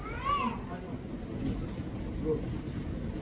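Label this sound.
voices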